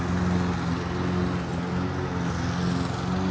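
A steady low hum of an engine or motor running evenly, holding the same pitch throughout.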